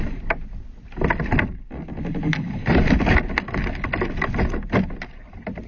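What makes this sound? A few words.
kayak on water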